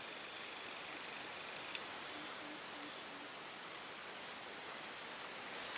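Insects trilling: a steady, high-pitched chorus that dips slightly about two and a half seconds in.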